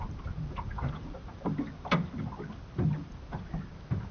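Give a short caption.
Water lapping and slapping against the hull of a small boat, with a run of short knocks.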